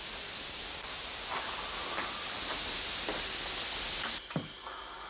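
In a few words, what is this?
television static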